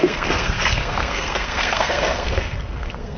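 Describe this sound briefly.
Water sloshing and splashing as a perforated metal sand scoop is shaken in shallow river water to sift out sand.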